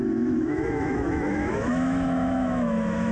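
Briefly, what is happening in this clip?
FPV freestyle quadcopter's brushless motors and propellers whining steadily.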